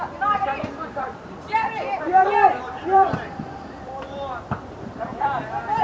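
Shouted calls from voices on the football pitch, coming in three short groups with pauses between them. The words are not clear.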